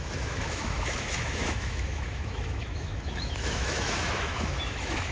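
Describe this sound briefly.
Wind on the microphone.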